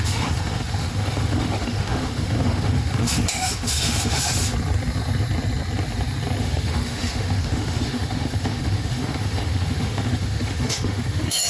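Steady low motor-like hum with a rumble underneath, with a few short clinks and clatters about three and a half seconds in and again near the end.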